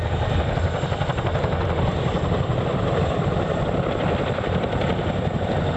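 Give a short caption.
Boeing CH-47 Chinook tandem-rotor, twin-engine helicopter flying close, its two rotors beating steadily with a thin high whine above the beat. The sound dips slightly in loudness a couple of times.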